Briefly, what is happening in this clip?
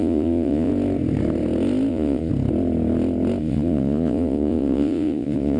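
Quad (ATV) engine running close to the microphone while riding a dirt trail, its pitch rising and falling as the throttle is worked.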